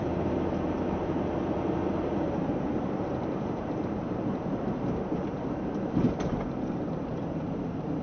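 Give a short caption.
Car driving along a street, heard from inside the cabin.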